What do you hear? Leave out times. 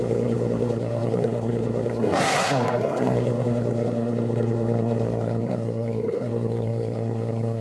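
Ferrari Enzo's V12, straight-through with a Larini decat and Tubi exhaust, idling loudly and steadily.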